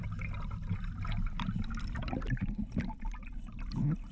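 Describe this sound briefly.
Underwater sound of an Elgin God's Tooth dodger and kokanee spoon rig being trolled: a steady rush of water with a low rumble, and fast, even ticking throughout.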